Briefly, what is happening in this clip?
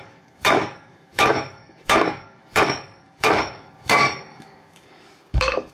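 A hammer striking a block of hardwood timber to drive a Toyota Hilux front wheel hub out of its brake rotor.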